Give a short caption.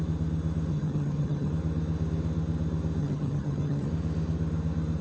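Steady low hum, like a running motor or fan, with a few faint taps.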